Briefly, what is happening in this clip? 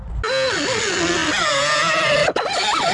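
Angle grinder with a cut-off disc cutting through a metal torque converter back plate.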